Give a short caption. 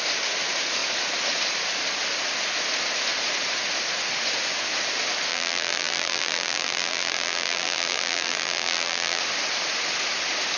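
Heavy rain falling on forest foliage: a steady, even hiss.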